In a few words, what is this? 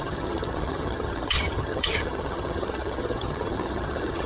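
spoon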